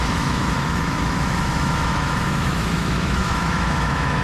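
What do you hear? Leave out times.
Pressure washers running steadily, their motors and pumps humming under the hiss of water jets as muddy bikes are sprayed clean.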